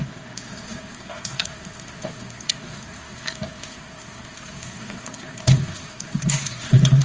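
Scattered small clicks and ticks, with a sharp, loud knock about two-thirds of the way through and a few more louder knocks near the end.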